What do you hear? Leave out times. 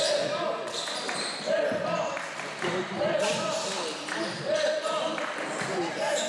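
Basketball game sounds echoing in a large gym: a ball bouncing, shoes on the court and players' voices calling out.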